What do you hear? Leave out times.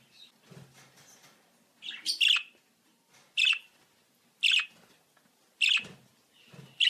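Budgerigar calling: a short burst of chatter.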